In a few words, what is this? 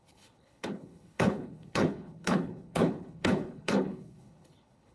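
body dolly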